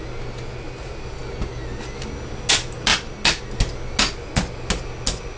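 Hand striking a hollow 3D-printed plastic shell. About ten sharp knocks come at close to three a second from about halfway through, the first the loudest, as a printed teeth piece is tapped into its seat.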